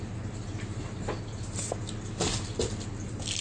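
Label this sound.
packaging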